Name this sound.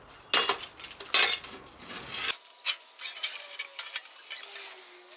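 steel box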